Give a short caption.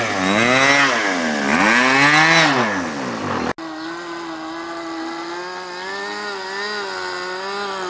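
Force .46 two-stroke glow engine of a Yak 54 model aerobatic plane in flight.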